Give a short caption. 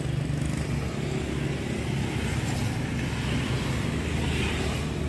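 Steady road traffic: motorcycles and cars running past, a continuous low rumble.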